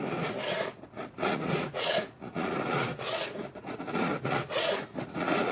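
Hand file rasping in quick, repeated strokes along a snowboard's steel edge near the nose, detuning the edge past the contact point so it is dulled rather than razor sharp.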